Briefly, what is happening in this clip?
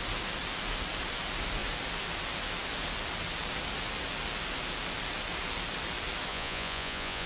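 Steady hiss of static with a faint low hum underneath.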